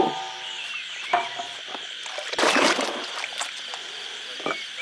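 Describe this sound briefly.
Frogs croaking in a steady night chorus.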